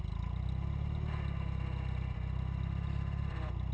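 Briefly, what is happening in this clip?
Homemade garden tractor's engine running.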